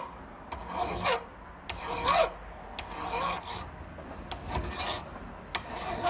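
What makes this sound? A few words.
file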